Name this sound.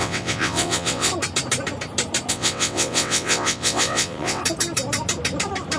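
cam chain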